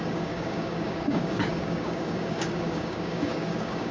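A few light clicks and taps of a utensil against a slow cooker's crock and a plate during basting, over a steady background hum.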